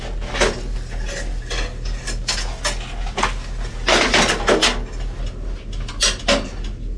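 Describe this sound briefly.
Irregular metallic clinks, knocks and rattles as stainless-steel panels, frame pieces and pipe fittings of a La Marzocco GB5 espresso machine are handled and taken apart, over a steady low hum.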